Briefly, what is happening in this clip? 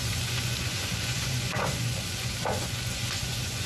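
Carrots, bell peppers and onion sizzling in oil in a frying pan as they are stir-fried with a spatula, with about half a dozen sharp clacks of the spatula against the pan.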